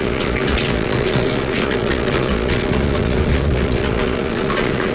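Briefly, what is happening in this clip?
A whisk beating an egg and milk mixture in a bowl: repeated irregular ticks of the whisk against the bowl as it swishes through the liquid.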